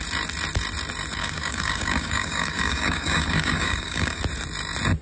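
Manual stick (electrode) arc welding on the steel angle and rods of a grounding loop: the arc's steady crackling hiss, which cuts off sharply about four and a half seconds in as the electrode is lifted away.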